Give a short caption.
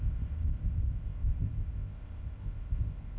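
Wind buffeting the microphone: a gusty, uneven low rumble.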